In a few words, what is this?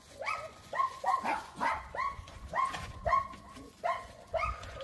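dog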